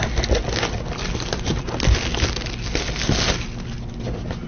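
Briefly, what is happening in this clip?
A sealed 2018 Panini Classics Football hobby box being torn open: a sharp snap.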